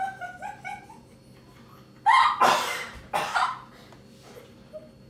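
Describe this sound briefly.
A woman's stifled laughter behind her hand: a run of short giggles falling in pitch.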